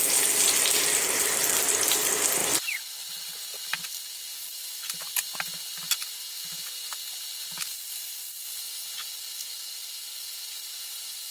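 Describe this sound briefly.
Chicken cordons bleus sizzling in hot oil in a frying pan.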